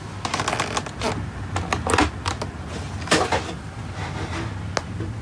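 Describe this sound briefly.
Rustling of a plastic-wrapped pouch being lifted out of a cosmetics case.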